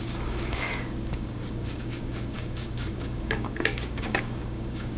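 Eyeshadow applicator rubbing powder over the edge of a card stencil onto paper: faint, scratchy strokes repeated in quick succession, a few of them sharper a little past the middle.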